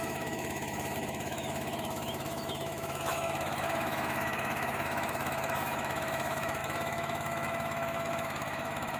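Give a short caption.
Swaraj Code mini tractor's small petrol engine running steadily under load as it pulls a ridger through soil.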